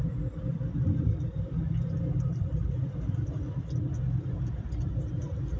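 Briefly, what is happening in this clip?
Moving car's road and engine noise heard from inside the cabin: a steady low rumble.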